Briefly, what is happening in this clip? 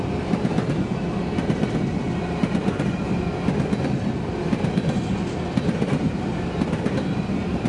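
Freight train of coal hopper cars rolling past, the steel wheels clacking over the rails in a steady rhythm under a continuous rumble.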